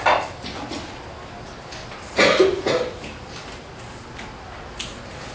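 Someone coughing twice: once at the very start and again about two and a half seconds in, over low room noise.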